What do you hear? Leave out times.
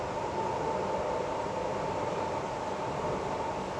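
Cabin noise of an SMRT C751B metro train running between stations: a steady rumble of wheels on rail with a steady hum near the top.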